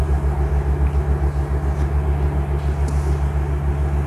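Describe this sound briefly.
Steady low hum of background noise, with a few faint soft ticks.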